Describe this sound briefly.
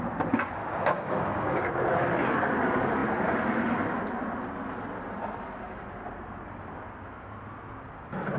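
Skateboard wheels rolling over pavement and asphalt, the rolling noise swelling and fading over several rides, with sharp clacks of the board striking the ground several times.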